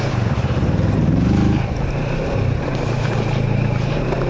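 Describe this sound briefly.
Motorcycle engine, a Kawasaki Versys 650 parallel-twin, running as the bike is ridden through a river crossing, its revs rising and falling now and then.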